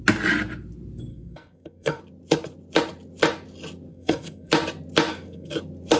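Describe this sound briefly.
A plastic produce pack crinkling.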